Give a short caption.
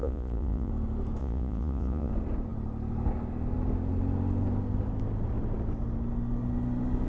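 Tiger adventure motorcycle's engine running steadily at low road speed, its pitch rising and falling slightly as the throttle changes, with road and wind noise from the rider's position.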